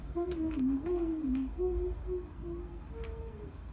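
A young woman's closed-mouth "mm-hm, mm-hm" hums while eating, a string of short hummed syllables rising and falling over about three seconds, with a few faint light clicks.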